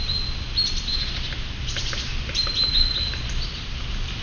Schönbuch Nature Park, Heuberger Tor - Schönbuch Nature Park in early autumn
Naturpark Schönbuch im Frühherbst: Wind bewegt trockene Kastanienblätter im Baum und auf dem Boden, Vogel klopft gegen Baumrinde. Seltene 5 Minuten ohne Flugzeug-Geräusch.
Schönbuch Nature Park in early autumn: Wind moves dry chestnut leaves in the tree and on the ground, bird knocks against tree bark. Rare 5 minutes without aircraft noise.